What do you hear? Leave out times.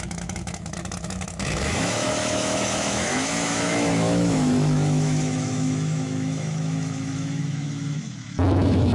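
Heavily modified Hummer H1 engine running with a steady, rough, rumbling note.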